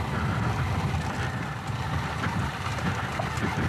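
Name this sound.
motorcycle engine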